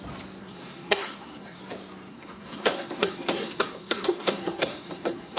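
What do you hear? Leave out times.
Scattered light metallic clicks and clinks of screws, clips and a hand tool being handled while the headlight-support screws of a stripped BMW E36 front end are worked loose.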